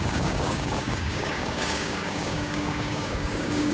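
Wind buffeting a phone microphone outdoors, a steady rushing noise, with a faint steady low hum coming in about halfway through.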